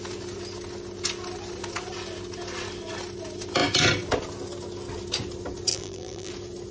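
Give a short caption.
Kitchen handling clatter over a steady low hum: scattered knocks and clinks of dishes and the hinged metal lid of an electric contact grill as it is lifted.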